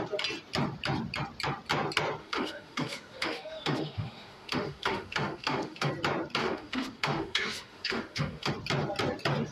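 Metal spatula chopping shaved chicken and vegetables on a steel tray: a fast, steady clanking of blade on metal at about four to five strokes a second, with a short pause a little after three and a half seconds in.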